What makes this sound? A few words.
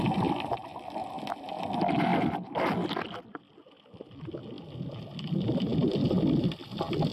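water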